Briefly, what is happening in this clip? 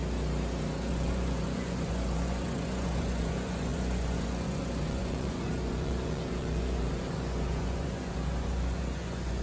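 Small gasoline engines of portable pumps running steadily under load, dewatering the flooded hull, with a pulsing low throb.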